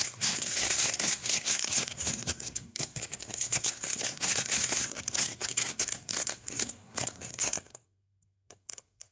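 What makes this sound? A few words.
foil packet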